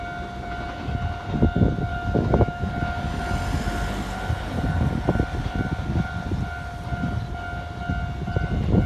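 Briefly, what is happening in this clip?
A Keikyu 1000-series electric train passing close by.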